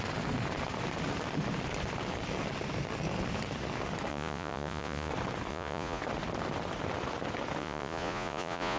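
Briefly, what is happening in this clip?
Heavy summer shower pouring down steadily.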